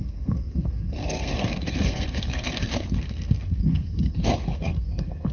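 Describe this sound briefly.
Low rumble of a portable butane gas stove burner under a hinged sandwich toaster, with a few sharp metal clicks.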